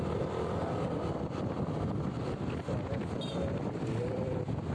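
Wind rushing over a phone microphone on a moving motorbike, with the bike's engine running underneath at a steady level.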